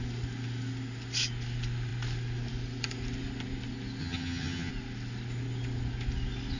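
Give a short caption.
A steady low motor hum, with light clicks and a few bird chirps over it.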